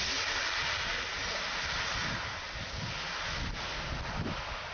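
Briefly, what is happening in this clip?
Leonardo C-27J Spartan's twin Rolls-Royce AE 2100 turboprop engines and propellers running loud as the transport rolls down the runway after a short landing.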